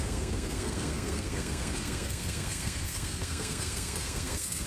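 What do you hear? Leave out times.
Freight train's tank cars and covered hopper cars rolling past close by: the steady, continuous noise of steel wheels running on the rails, strongest in the low end.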